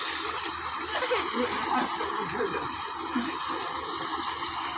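Tubewell outlet pipe gushing a steady jet of water into a concrete irrigation tank, with splashing from a person wading in it.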